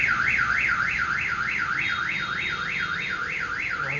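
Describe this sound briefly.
Car alarm siren warbling.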